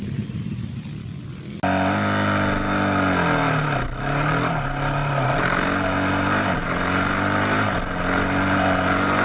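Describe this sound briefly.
Dirt bike engine noise, first a rough, fading stretch with knocks.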